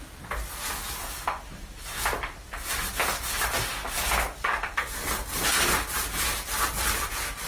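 Paint roller being worked back and forth over a countertop freshly coated with gritty stone-coating paint, pressing the stone flecks flat: a run of faint, irregular rubbing strokes, the loudest about five and a half seconds in.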